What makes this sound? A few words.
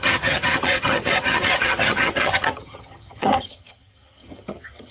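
bamboo cutting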